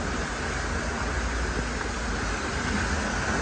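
Pressure-washer jet spraying the underside of a Jeep, water hitting the rear axle and differential housing with a steady hiss.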